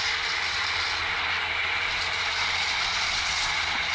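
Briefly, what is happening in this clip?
Tractor engine running steadily under load while its front and side disc mowers cut grass, a steady drone with a wide whirring hiss that grows louder as the machine approaches.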